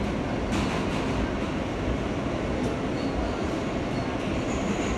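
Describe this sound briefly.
New York City subway car running from a station into the tunnel, heard from inside the car: a steady rumble of wheels on rails.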